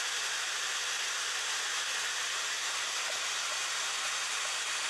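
Large centrifugal blower fan running steadily with an even rushing hiss, blowing air over the heat sink of a 400-watt Peltier cooler.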